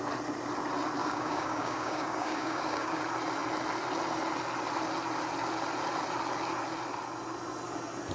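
Countertop blender running steadily, its motor humming as it purées cooked cassava, eggs and water into a thick, creamy batter. The sound eases slightly in level near the end.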